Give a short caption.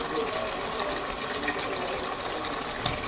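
Fish, potatoes and tomatoes sizzling in spiced oil in a pan while a spatula stirs and scrapes them, the dry-sauté (kosha) stage of a curry.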